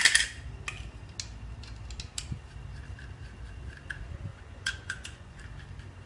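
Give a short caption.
Metal parts of a hand-pushed rolling seed planter clicking and clinking as they are handled during assembly.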